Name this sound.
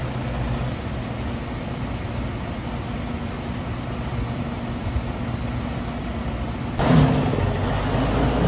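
truck engine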